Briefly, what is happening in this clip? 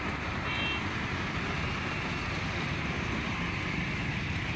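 Steady roadside traffic noise: the even rumble and hiss of passing vehicles.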